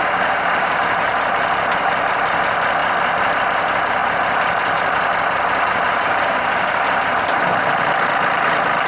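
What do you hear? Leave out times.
John Deere 4555 tractor's 7.6-litre six-cylinder diesel engine running steadily, with a few brief sharper noises over it.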